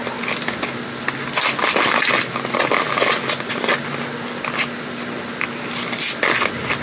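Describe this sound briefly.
Plastic blister pack on a cardboard backing card being torn open by hand: irregular crinkling, crackling and tearing.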